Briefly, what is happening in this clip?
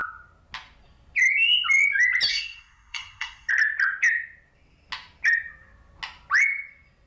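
White-rumped shama (murai batu) singing.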